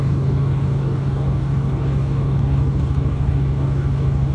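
Robinson R44 helicopter in cruise flight, heard from inside the cabin: the steady drone of its piston engine and rotors, loud and unchanging.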